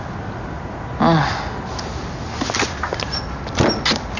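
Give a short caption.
Footsteps and sharp clicks and knocks of a car door being unlatched and swung open.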